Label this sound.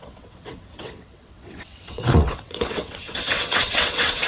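shoe brush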